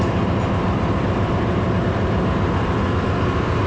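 Steady drone of running machinery in a ship's engine room: a constant low hum with a faint, steady high-pitched whine over it.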